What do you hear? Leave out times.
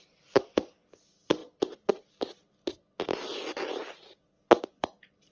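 Close-miked crunching and sharp, irregular clicks.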